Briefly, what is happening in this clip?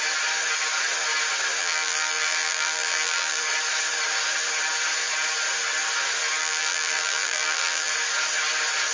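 Angle grinder running with an 8 mm dry drilling bit cutting into hard ceramic tile.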